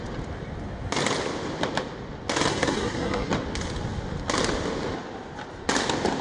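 Police gunfire: four heavy bangs about a second and a half apart, each trailing off in a long echo, with a few sharper single cracks in between.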